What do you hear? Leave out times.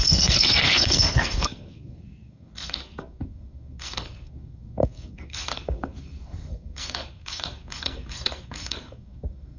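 Cat pouncing on and scuffling with a plastic toy on a wooden floor.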